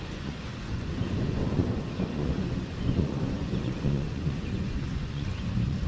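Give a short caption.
Thunder over steady rain.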